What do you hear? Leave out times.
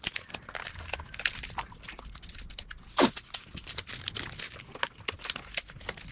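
Painter's tape being pulled, torn and pressed down, with plastic and paper crinkling under gloved hands as the open intake ports of a motorcycle engine are covered. Irregular crackling and sharp ticks, with no steady rhythm.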